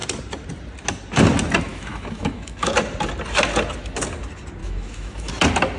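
Plastic carbon-look front grille of a Mk5 Golf GTI being pushed and clipped into the front bumper: a series of sharp plastic clicks and knocks, the loudest about a second in.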